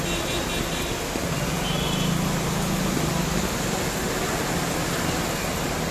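Heavy rain pouring steadily onto a wet street, an even hiss. A motor scooter passes by on the wet road from about one and a half to three and a half seconds in.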